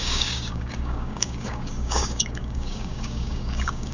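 Close-miked eating of Korean cold noodles (naengmyeon): noodles slurped and chewed in short noisy bursts, one near the start and another about halfway, with a few small clicks. A steady low hum runs underneath.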